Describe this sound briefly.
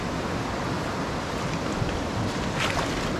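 Steady rush of a river running high after rain, the current washing past close by.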